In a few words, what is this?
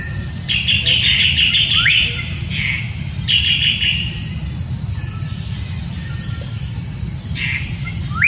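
bird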